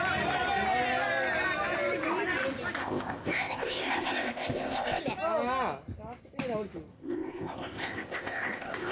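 Several players' voices calling and chattering across an outdoor cricket turf, with a few sharp knocks among them.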